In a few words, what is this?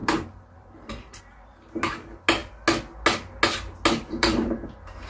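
bowl stirring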